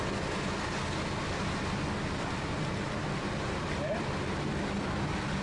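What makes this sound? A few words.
ambient noise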